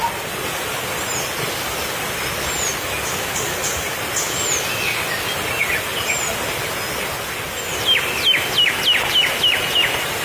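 Wild bird calls over a steady outdoor hiss: faint, high, short falling chirps here and there, then about two-thirds in a quick run of about seven loud, sharp notes, each sliding steeply down in pitch.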